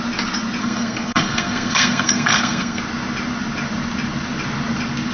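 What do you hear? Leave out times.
Light metallic clicks and taps of a small tool working the bent-over tabs on a clock's brass bezel ring, about ten of them at irregular intervals, over a steady low hum.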